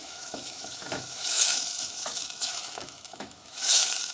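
Tomato sauce with onions and peppers sizzling in a stainless steel pot as it is stirred with a wooden spoon, the spoon scraping the pot. The sizzle swells loudest twice, about one and a half seconds in and near the end.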